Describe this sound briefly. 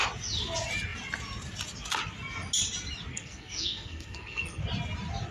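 Dry yellow soil being crumbled and sifted by hand in a plastic tub: irregular dry, grainy rustling and pattering as lumps break and fine soil pours through the fingers.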